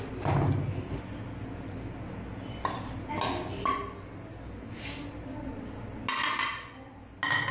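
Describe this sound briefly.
Metal spoon clinking and scraping against a bowl in irregular knocks while stirring a dry flour-and-spice mix into cut okra.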